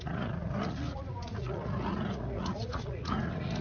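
Small dog play-growling and grunting, with short rises and falls in pitch, as it plays with a toy. Sharp clicks of its claws on the wooden floor come through the growling.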